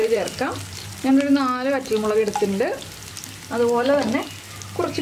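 Shallots, dried red chillies, green chillies and curry leaves sizzling in hot oil in a non-stick frying pan, with a wooden spatula stirring them. A voice talks over it in three stretches and is the loudest sound.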